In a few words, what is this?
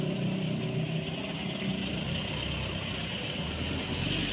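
truck engine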